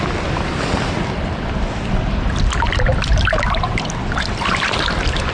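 Close-up water splashing and spattering as a hand-held fish is let back into the river, over a low steady rumble. The splashes come in a burst from about halfway through.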